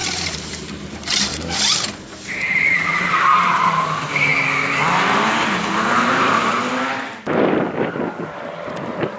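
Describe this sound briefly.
Lada 2101 rally car's four-cylinder engine revving hard, its pitch rising and falling repeatedly.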